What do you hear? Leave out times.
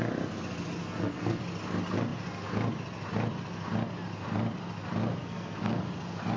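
Scania R500 truck's V8 diesel engine running steadily, with scattered knocks and clatter over it.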